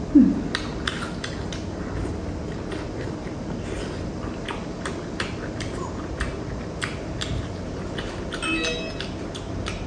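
Eating sounds of sea snails being bitten off a skewer and chewed: a string of short sharp clicks and smacks, the loudest a little under half a second in, with a brief squeaky suck about eight and a half seconds in.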